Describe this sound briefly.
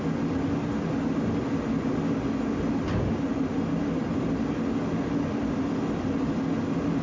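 A steady, unchanging mechanical drone with a low hum.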